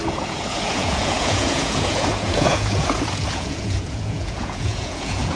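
High-tide waves on the River Thames washing and splashing over stone riverside steps onto the flooded walkway, a continuous rushing of water with a low, uneven rumble beneath it.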